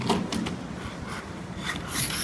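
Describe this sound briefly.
Plastic twist-lock collars on a telescopic pole being turned and handled: scattered clicks and short rubs of the grips.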